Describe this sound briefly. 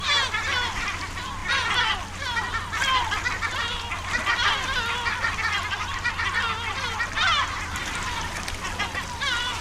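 A gull colony calling: many gulls giving short, overlapping cries, one after another without a break.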